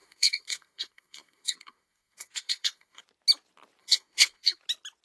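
Rats squeaking: a series of short, high-pitched squeaks in irregular clusters, with brief silences between them.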